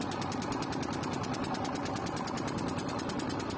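Long-tail boat engine running steadily under way, with a fast, even chatter of firing strokes.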